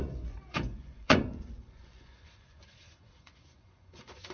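New rear brake rotor slid over the wheel studs and seated against the hub of a Ford F-150: three metal clunks in the first second and a half, then a few faint clicks near the end.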